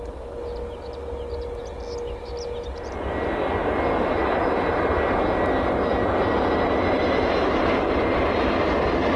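Airbus A380 jet engines running as the airliner rolls along the runway: a steady roar with a high whine that swells from about three seconds in and keeps building. A few bird chirps are heard over the quieter start.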